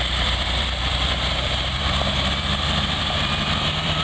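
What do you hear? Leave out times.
Caterpillar 3126 inline-six diesel in a 1998 Ford Louisville L8501 dump truck, running steadily at idle with no revving.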